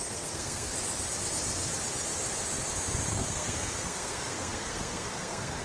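Insects chirring steadily in a high band, over a faint low rumble of distant thunder that swells briefly about two and a half seconds in.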